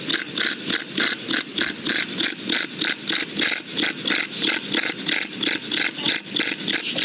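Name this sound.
dog panting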